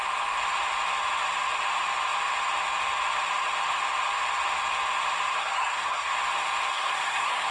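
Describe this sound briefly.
Roco H0 model of the EDK 750 railway crane running its move-to-transport-position function: a steady whir as the hook is lowered.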